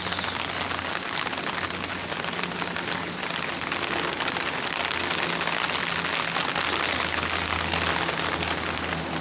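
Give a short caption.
Steady rain falling on leaves and ground, a dense even patter of many small drops.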